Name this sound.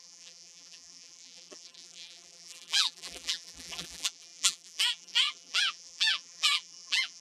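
bird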